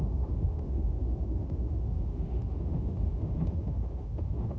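Steady low rumble of a moving car heard from inside its cabin, with a few faint ticks.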